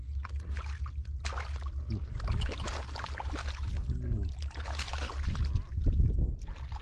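Hands splashing and sloshing through shallow muddy water, with a catfish thrashing at the surface; irregular wet splashes, heaviest near the end, over a steady low rumble.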